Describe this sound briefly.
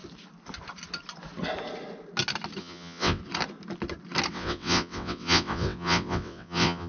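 Metal wrenches clicking and clanking against threaded brass plumbing fittings while the fittings are worked and tightened together, in runs of quick sharp clicks broken by short pauses.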